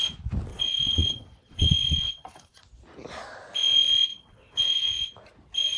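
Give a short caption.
Fire alarm sounding the temporal-three evacuation pattern.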